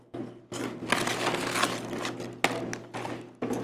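A foil potato-chip bag crinkling and rustling as hands reach in and take out chips, in several short spells with brief pauses and one sharp crackle near the middle.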